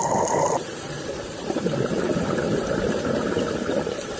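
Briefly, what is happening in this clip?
Scuba diver breathing underwater through a regulator.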